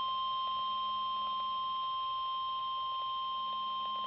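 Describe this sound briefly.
NOAA Weather Radio Emergency Alert System tones played through a Midland weather radio's speaker.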